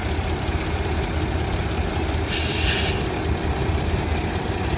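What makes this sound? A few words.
truck engine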